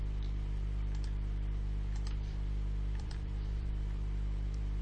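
Computer mouse clicks, mostly in quick pairs about a second apart, over a steady low hum.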